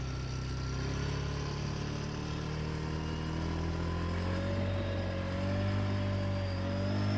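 Off-road vehicle engine running while riding over sand, its pitch climbing slowly over the last few seconds as it speeds up, with a higher whine joining about halfway through.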